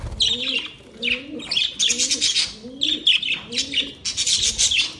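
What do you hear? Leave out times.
A flock of budgerigars chirping and chattering while feeding at a seed dish, in quick bursts of sharp high chirps.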